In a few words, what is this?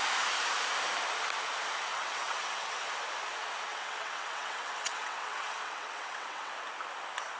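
ambient noise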